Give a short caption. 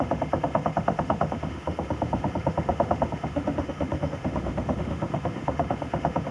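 Ashford e-Spinner electric spinning wheel running, its motor and turning flyer giving a steady whirr with a fast, even pulse.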